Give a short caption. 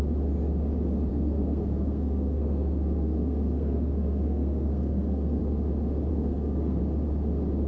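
Steady, low drone of an Airbus A320-216 in flight, heard inside the cabin: its CFM56 jet engines and the rush of air over the fuselage, with a faint steady hum on top.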